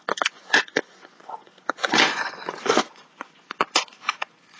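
Shipping packaging being handled and pulled open: a run of sharp crinkles, snaps and short tearing rustles, with a louder crunch near the end.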